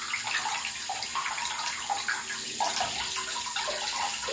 Sound effects > Natural elements and explosions
26 sec of water running
liquid, splash, water